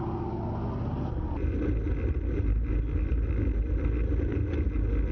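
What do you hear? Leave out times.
Diesel engines of tanks and an armoured recovery vehicle running.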